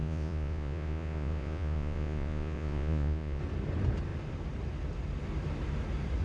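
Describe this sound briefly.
Steady low rumble of a car travelling at speed, heard from inside the cabin: engine and tyre-on-road noise, with a few brief knocks from bumps in the road.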